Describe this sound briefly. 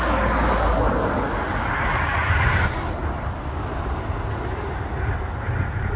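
Steady outdoor rumble of background noise, like distant traffic or wind on the microphone.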